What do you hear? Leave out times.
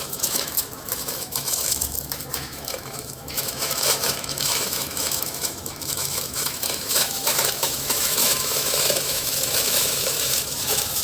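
Thin plastic bag crinkling and rustling in irregular crackles as it is worked loose from over the top of a plastic bottle.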